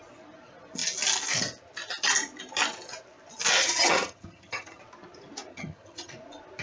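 Trading cards being handled and shuffled over a glass counter: light clicks and taps of cards on the glass, with a few longer rustling swishes of card stock, the loudest about three and a half seconds in.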